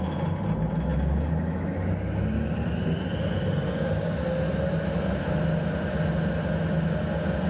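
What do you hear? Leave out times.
Harrison 12-inch swing gearhead lathe run in its slow range from a variable frequency drive.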